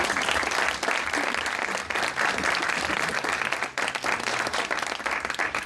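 A roomful of audience members applauding, many hands clapping together. The clapping stops abruptly near the end.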